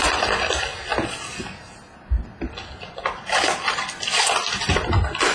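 Handling and opening a small cardboard box of trading cards and sliding out a foil-wrapped pack: irregular rustling, crinkling and small clicks of card stock and foil, with a brief pause about one and a half seconds in.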